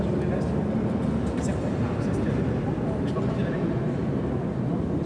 Rue Joseph Lakanal, Toulouse, France - The Jacobins
The Jacobins, a Dominican monastery built in 1229, is an exceptional testimony to southern gothic design. This brick architecture uses the same principles developed for the cathedrals of the kingdom of France.
massive huge reverb captation : Zoom H4n